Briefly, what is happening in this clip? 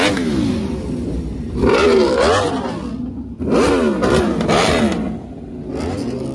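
Several sport motorcycles revving, engine pitch rising and falling in quick throttle blips.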